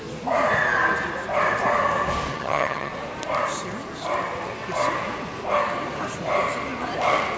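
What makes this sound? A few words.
dog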